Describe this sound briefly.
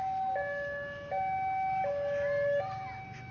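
Railway level-crossing warning alarm sounding from the signal post's horn loudspeaker.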